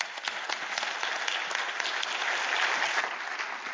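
Audience applauding. Over the first two seconds one person's sharp claps stand out close by, evenly spaced at about four a second. The wider applause swells and begins to fade near the end.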